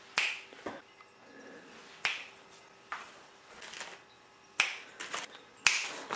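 About six sharp clicks and taps, irregularly spaced, as plastic kit parts on their sprues and a cardboard kit box are handled and set down on a wooden board.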